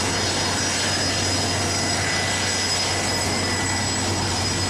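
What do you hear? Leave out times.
Jet aircraft engines running loud.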